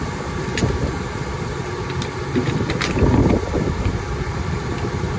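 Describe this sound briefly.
Tractor diesel engine idling as a low steady rumble.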